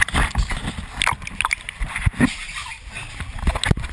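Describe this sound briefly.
Muddy water splashing and sloshing, with irregular knocks and scrapes, as a person crawls through a partly flooded corrugated pipe.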